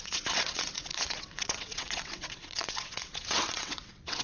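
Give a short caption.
Shiny foil wrapper of a Topps Chrome baseball card pack being torn open and crinkled off the cards in a long run of crackles.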